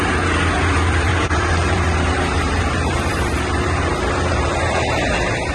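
A large SUV's engine idling close by, a steady low hum with traffic noise around it. There is one brief knock about one and a half seconds in.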